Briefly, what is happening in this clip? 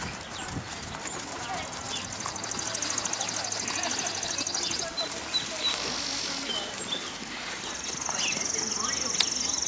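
Horse's hooves falling on soft arena sand at a walk: faint, irregular ticks and thuds, with a few short high bird chirps.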